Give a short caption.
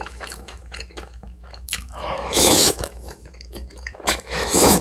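A person eating spicy tomato-broth spaghetti: wet chewing and small mouth clicks throughout.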